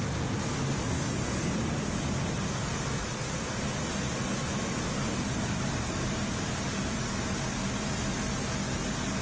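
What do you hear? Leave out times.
Sawmill machinery running: a steady, loud mechanical din with a low hum underneath.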